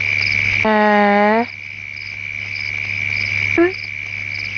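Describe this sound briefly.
Crickets chirring at night in a steady high trill.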